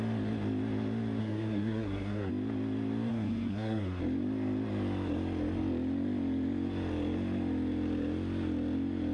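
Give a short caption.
KTM 350 XCF-W dirt bike's single-cylinder four-stroke engine, breathing through a full Akrapovic exhaust, running under load on a hill climb.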